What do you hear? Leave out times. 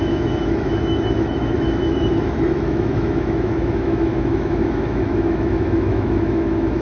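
Double-decker bus engine and cabin noise heard from inside the upper deck: a steady low hum and rumble as the bus creeps along in slow traffic.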